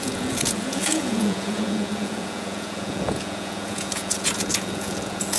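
MIG welder striking short tack welds on the steel repair panel of a Pinzgauer's front wing: a brief burst of arc crackle at the start and another near the end, with a steady low hum underneath.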